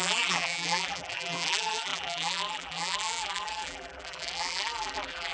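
Smartech 27cc two-stroke engine with a tuned pipe on a large-scale gas RC truck, revving up and down as the throttle is worked, its pitch rising and falling about twice a second while the truck churns through deep snow.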